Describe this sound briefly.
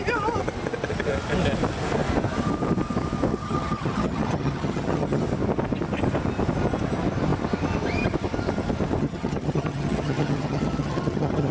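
Steady ride and ambient noise inside a moving Wonder Wheel swinging car.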